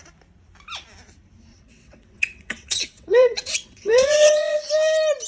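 Baby monkey screaming at being disturbed: a few sharp squeaks about two seconds in, then loud screams held at one pitch, several in a row, the longest lasting over a second.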